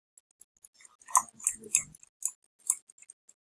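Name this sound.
clicks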